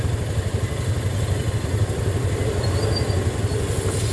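Motor vehicle engines running in slow traffic, a steady low rumble.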